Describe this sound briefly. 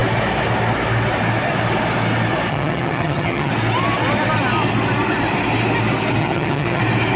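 John Deere 5405 tractors' diesel engines running steadily as they drive along.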